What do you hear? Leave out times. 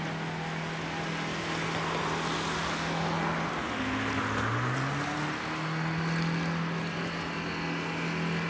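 Boom boat engine running at high revs.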